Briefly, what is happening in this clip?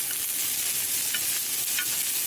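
Food frying in a hot pan, a steady sizzle.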